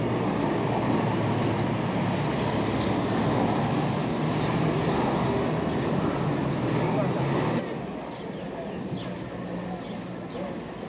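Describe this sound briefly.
Street noise of many people talking together over a running motor vehicle engine.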